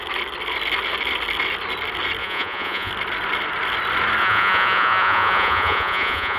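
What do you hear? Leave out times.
Steady rolling and rattle noise of a bicycle on a paved road, heard through an action camera riding on the bike.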